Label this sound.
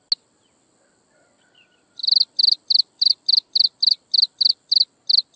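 insect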